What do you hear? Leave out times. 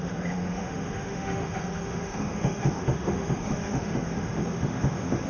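Treadmill running with a skateboard rolling on its moving belt: a steady motor hum and the rumble of the wheels.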